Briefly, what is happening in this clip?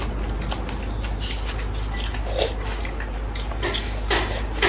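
Eating at the table: wooden chopsticks and a metal spoon clicking and scraping against a ceramic soup bowl, with chewing in between. A steady low hum runs underneath.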